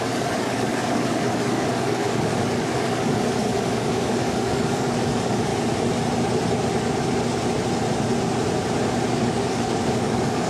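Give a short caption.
Mini rice mill machinery running steadily: a continuous mechanical drone with a faint steady hum, unchanging throughout.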